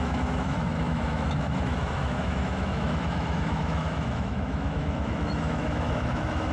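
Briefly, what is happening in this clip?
Diesel engine of a Hyundai Robex 1300W wheeled excavator running steadily while the machine swings its boom to load soil.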